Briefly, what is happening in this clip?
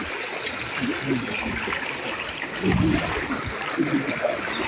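Floodwater sloshing and splashing around legs as people wade through it, an irregular run of swishes with each step.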